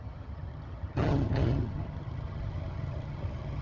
Listening to recycling #WLD2018